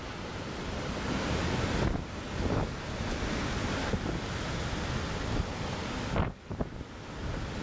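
Hurricane-force wind gusting hard with heavy rain, the gusts buffeting the microphone in surges. The noise drops for a moment about six and a half seconds in.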